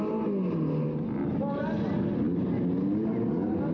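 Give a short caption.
Several banger-racing car engines running and revving together as the cars roll round the track, their pitches rising and falling over one another.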